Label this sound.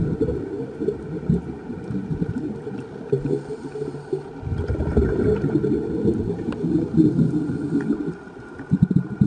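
underwater water noise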